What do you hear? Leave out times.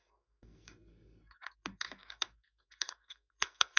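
Small plastic containers clicking open and being handled, with foam beads rattling and crackling as they are tipped out onto slime: an irregular run of sharp clicks and crackles.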